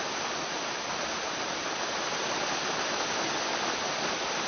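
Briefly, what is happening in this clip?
Steady, even hiss of running water, unchanging throughout, with a faint thin high tone held underneath.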